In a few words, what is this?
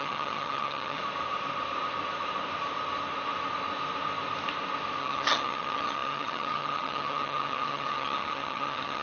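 machine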